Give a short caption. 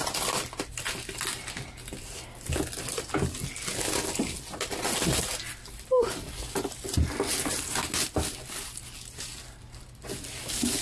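Clear plastic shrink-wrap being torn and peeled off a cardboard box, crinkling and crackling in irregular bursts, with a few light knocks as the box is handled.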